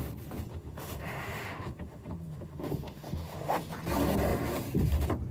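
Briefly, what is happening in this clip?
An embroidery needle and thread being drawn through fabric stretched in a wooden hoop: several soft rubbing, scraping swells as the thread is pulled through the cloth, with a few light ticks between them.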